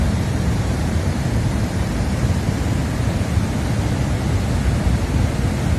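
Floodwater rushing past in a loud, steady torrent with a deep rumble.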